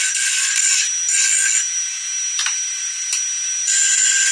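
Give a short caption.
Hollowing tool with a round cutter scraping out the inside of a spinning cedar blank on a wood lathe, in short repeated bursts of cutting.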